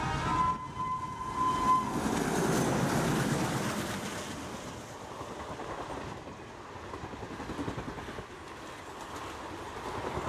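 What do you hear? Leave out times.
Twin ALCO diesel locomotives, a WDM3A leading a WDM3D, pass at speed on an express train.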